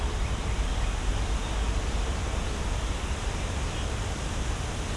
Schönhausen, Elbe, train bridge - ICE passing
ICE train crosses river Elbe direction Berlin
(SD702, Audio technica BP4025)
Hämerten, Germany, 19 May 2012